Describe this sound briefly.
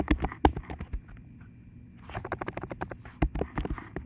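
Typing on a computer keyboard.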